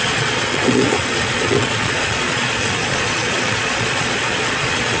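Kitchen tap running steadily, a stream of water pouring into a pot of flour and shredded cabbage to make fritter batter.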